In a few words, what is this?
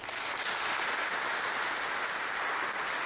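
applause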